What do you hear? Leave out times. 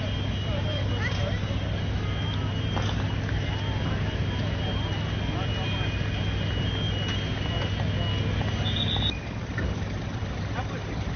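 Steady low engine hum at a busy ferry quay, with a crowd of people talking.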